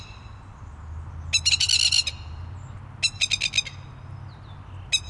Masked Lapwing #1
Two adult Masked Lapwings protecting their chick hidden in the grass. Recorded on a Marantz PMD 661, 25 August 2021, with a Rode NT4.